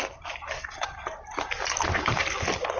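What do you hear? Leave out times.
Close-up eating sounds: wet chewing and lip smacks of pork curry and rice eaten by hand, many short clicks.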